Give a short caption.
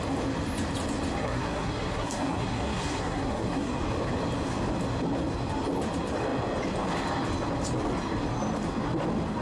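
JR East 719 series electric train running along the line, heard from inside at the front of the cab. The wheels give a steady rumble on the rails, with scattered clicks from the rail joints.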